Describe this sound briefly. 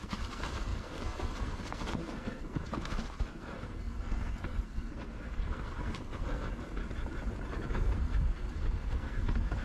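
Mountain bike rolling along a dirt trail: tyres running over the ground, with many small knocks and rattles from the bike, and wind rumbling on the microphone.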